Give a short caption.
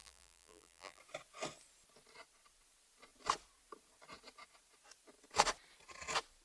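Small hand-handled parts clicking and knocking at irregular intervals, with soft rubbing and scraping between the knocks and a few sharper knocks standing out.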